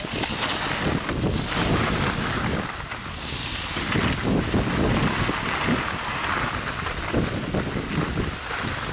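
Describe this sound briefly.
Wind rushing over the microphone while skiing downhill, mixed with skis hissing and scraping over hard, icy piste snow.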